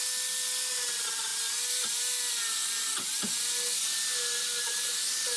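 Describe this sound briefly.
Angle grinder with a wire cup brush running against a copper block clamped in a steel vise, its whine dipping slightly as the brush bites.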